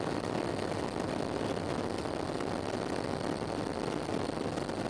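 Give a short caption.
Steady cabin noise inside a Boeing 737-700 taxiing, its CFM56 engines at low thrust, an even rumble that neither rises nor falls.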